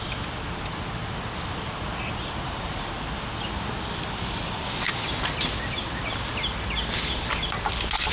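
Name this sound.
ambience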